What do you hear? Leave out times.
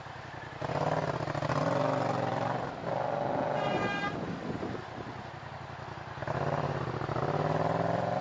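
2014 Yamaha MT-07's parallel-twin engine, breathing through a Tiger full-system exhaust with decat headers, running loud at low speed. It blips up and drops back repeatedly with several bursts of throttle.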